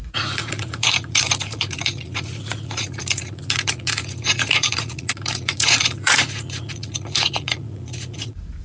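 Irregular light metallic clicks and ticks as a cutting disc, its flange nut and a pair of pliers are handled on an angle grinder's spindle, with one sharper, louder click about six seconds in.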